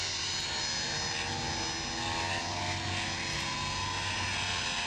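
Radio-controlled model helicopter in flight overhead, its motor and rotors making a steady whine whose pitch drifts slowly up and down.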